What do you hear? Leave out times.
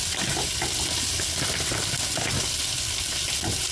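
A plastic snack bag crinkling and breaded chicken tenders handled with chopsticks on a wooden cutting board, with scattered light clicks and taps.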